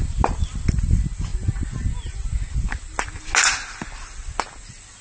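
A cricket bat strikes a ball with one sharp crack about three and a half seconds in, followed by a brief rustle. Before it there are a few lighter knocks over a low rumble.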